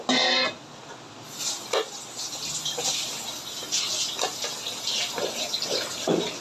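A small Nestlé all-purpose cream carton being torn open by hand: crinkly rustling and scattered crackles and clicks, after a brief loud burst about a third of a second in.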